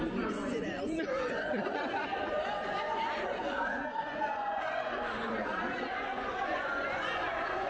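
Many people talking at once: steady, overlapping crowd chatter with no single voice standing out.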